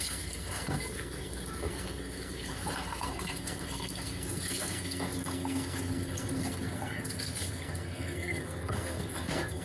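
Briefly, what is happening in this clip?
Steady kitchen hiss with several sharp knocks and clicks.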